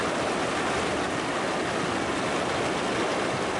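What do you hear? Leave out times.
Shallow stream water rushing and splashing over rocks and stepping stones, a steady loud rush. It comes in several separate takes, each fading out into a brief silence before the next starts abruptly.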